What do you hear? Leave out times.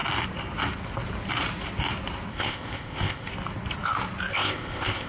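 Hard ice cubes coated in matcha powder being bitten and chewed.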